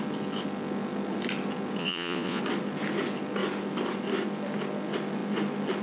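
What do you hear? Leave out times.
A person eating rice with his fingers from a paper wrapping.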